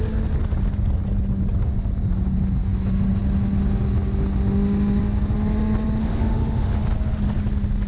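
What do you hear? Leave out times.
Kawasaki Z1000's inline-four engine running at steady high revs under way, with heavy wind rush across the helmet.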